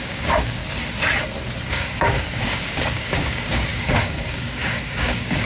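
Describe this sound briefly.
Fried rice sizzling in a frying pan while a spatula stirs and turns it: a steady frying hiss with irregular clicks and scrapes of the spatula against the pan.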